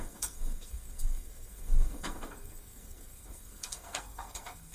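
Scattered light knocks and clicks of someone moving about a small room and handling things, with a dull thud about two seconds in as the loudest sound.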